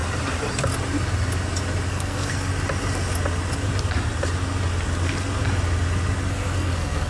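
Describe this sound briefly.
Game-drive vehicle's engine running steadily at low revs: an even low hum with no revving, and a few faint ticks over it.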